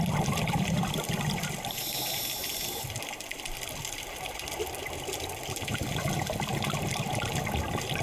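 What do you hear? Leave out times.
Scuba diver breathing through a demand regulator underwater.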